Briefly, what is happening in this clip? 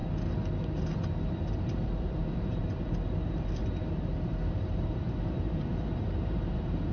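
Steady cabin noise inside an airliner on its landing approach: a low rumble of engines and rushing air, with a few faint steady whines over it.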